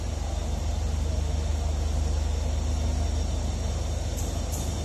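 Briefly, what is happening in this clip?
Diesel locomotive's engine running with a steady low rumble as the locomotive rolls slowly in along the platform.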